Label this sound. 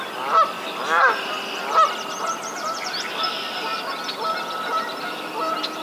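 goose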